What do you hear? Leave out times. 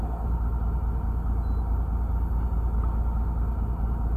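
Fishing boat's engine idling, a steady low rumble.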